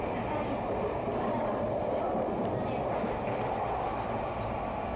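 Tobu Noda Line electric train running along the track, heard from inside the passenger car: a steady, even running noise of wheels on rail with a few faint ticks.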